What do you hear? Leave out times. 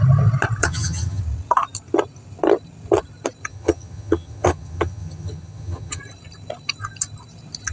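Close-miked mouth sounds of a person biting and chewing soft food: irregular wet clicks and smacks, some louder and some faint.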